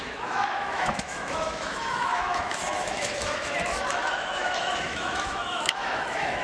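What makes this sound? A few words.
kickboxing strikes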